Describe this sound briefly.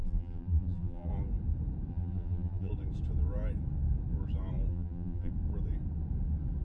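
Car driving at road speed, heard from inside the cabin: a steady low rumble of tyres and engine with scattered light ticks.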